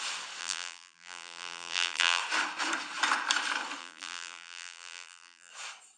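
Scraping and rubbing on the potter's wheel, with a few light clicks, loudest in the middle and dying away before the end.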